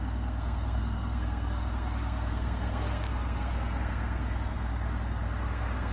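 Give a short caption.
Mercedes-AMG GT's twin-turbo V8 idling steadily and loudly, close behind the exhaust.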